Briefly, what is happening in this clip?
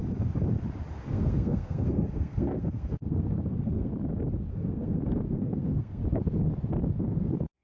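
Wind buffeting the microphone on a moving boat.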